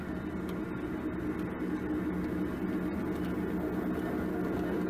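HO scale model freight train rolling past behind its diesel locomotive: a steady drone from the locomotive and the cars running on the track.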